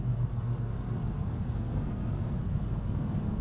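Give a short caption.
Tram running along its track, heard from inside the car: a steady low rumble with a motor hum that slowly shifts in pitch as the tram changes speed.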